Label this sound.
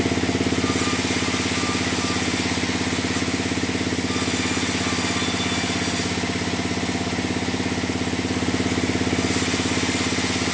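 band saw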